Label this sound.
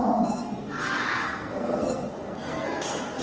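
children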